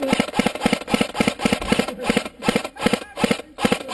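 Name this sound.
airsoft rifle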